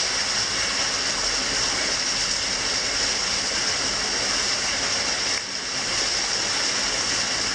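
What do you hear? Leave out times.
A small waterfall splashing down wet rock in a narrow stone cleft, a steady rush of falling water.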